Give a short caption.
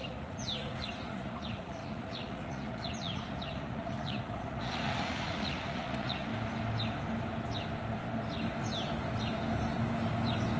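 Small birds chirping over and over in short, downward-sliding notes, over the steady hum of an approaching WAG-7 electric locomotive that slowly grows louder.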